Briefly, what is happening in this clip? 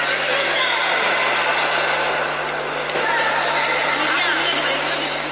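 Many voices of players and spectators talking and calling out, echoing in a large sports hall, with a few dull thumps.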